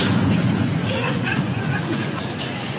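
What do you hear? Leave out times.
Airliner cabin shaking in turbulence.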